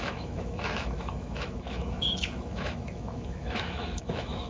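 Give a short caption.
Close-miked biting and chewing of fried catfish, with irregular crisp crunches and wet mouth sounds.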